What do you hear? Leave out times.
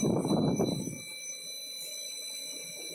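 Vertical engine-head surface grinding machine running as it grinds an aluminium cylinder head, with a steady high whine throughout.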